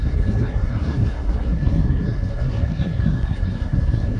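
Wind buffeting the microphone on an open boat: a loud, uneven low rumble, with a faint steady whine underneath.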